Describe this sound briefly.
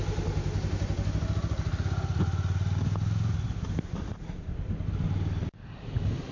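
A motorcycle engine running steadily at low speed as the bike is ridden, a rapid pulsing low rumble.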